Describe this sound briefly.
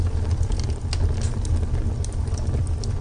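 Wood log fire burning: a steady low rumble of flames with scattered sharp crackles and pops from the burning wood.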